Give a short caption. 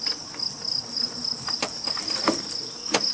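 Crickets trilling steadily.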